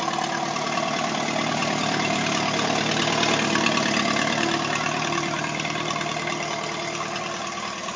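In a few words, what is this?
tractor engine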